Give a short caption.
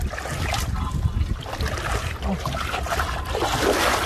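Water sloshing and swishing around legs wading through shallow floodwater, with wind rumbling on the microphone.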